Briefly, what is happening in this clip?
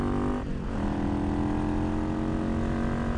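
Yamaha XVS650 V-Star's air-cooled V-twin accelerating under way.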